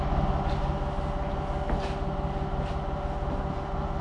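Steady machine hum with several held tones and a low rumble, with a few faint clicks along the way.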